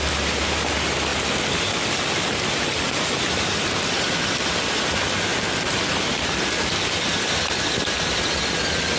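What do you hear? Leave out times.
WPL C24 RC trucks driving offroad: a steady noisy rush of small electric motor, gears and tyres.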